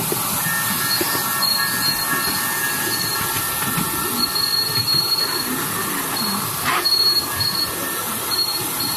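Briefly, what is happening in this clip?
Ride-on miniature railway train running.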